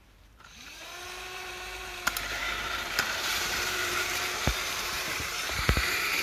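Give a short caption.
Electric screwdriver motor spinning a step drill on a modified Plarail toy train.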